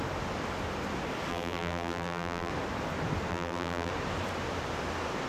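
Swollen river water rushing fast under a bridge after flooding, a steady, even rush of turbulent flow.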